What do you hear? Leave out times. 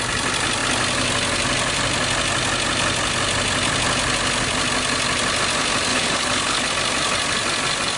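2001 International 3800 school bus's diesel engine idling steadily.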